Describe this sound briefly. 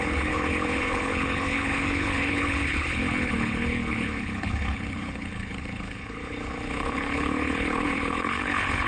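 Dual-sport motorcycle engine running as the bike rides a rough sandy trail.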